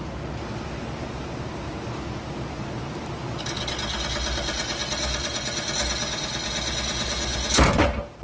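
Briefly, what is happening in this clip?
Wood lathe running with a wet red oak bowl blank spinning.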